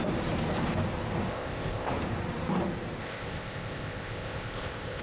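Honey bees buzzing as they fly around a newly installed hive, with a louder close pass about two seconds in. A thin, steady high-pitched tone sounds behind them throughout.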